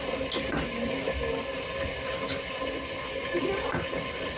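Kitchen knife slicing a carrot on a wooden cutting board: about four sharp knocks of the blade on the board, irregularly spaced, over a steady hiss.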